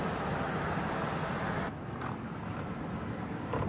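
Car driving on a highway, with steady tyre and wind road noise that is loudest at first. About one and a half seconds in it drops to a quieter steady rumble, as heard inside the car, and there is a short louder burst near the end.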